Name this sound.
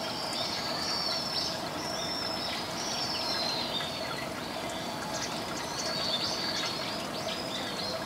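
bird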